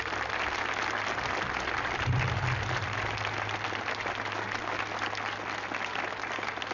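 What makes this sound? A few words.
audience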